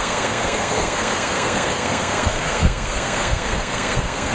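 Water rushing and splashing over rocks in a shallow rapid, a steady hiss, with a few low thumps of wind on the microphone around the middle.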